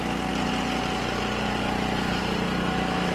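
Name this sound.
vehicle engine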